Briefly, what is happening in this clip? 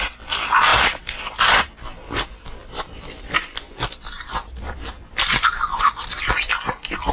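Close-miked biting and chewing of a frozen block of coloured ice: a dense run of crisp crunches and crackles.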